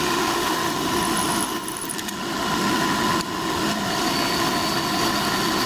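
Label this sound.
milling machine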